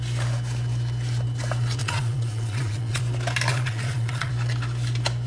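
Kraft card stock being folded by hand into a box: light rustles, taps and scrapes of the card over a steady low hum.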